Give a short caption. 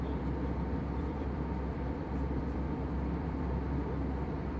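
Steady, deep cabin noise of an airliner in cruise flight: engine and rushing-air drone, even in level with a faint hum in it.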